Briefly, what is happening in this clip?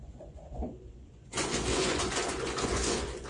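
A plastic measuring scoop scraping and rustling in a tub of powder hair lightener (Clairol BW2) as a cupful is measured out.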